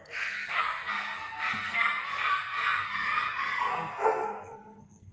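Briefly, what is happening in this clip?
Belgian Malinois barking hard in a rapid, near-continuous run while being agitated into lunging at a bite sleeve in protection training.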